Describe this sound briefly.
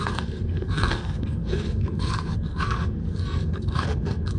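Chewing pieces of red brick close to the microphone: a steady run of gritty crunches.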